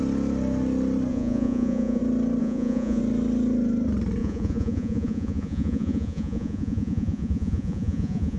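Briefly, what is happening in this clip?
Kawasaki KFX 700 V-Force quad's V-twin engine running at a fairly steady pitch as the quad is ridden off-road.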